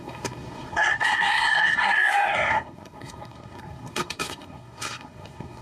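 A rooster crows once, a single call about two seconds long that drops in pitch at the end. A few sharp clicks follow later.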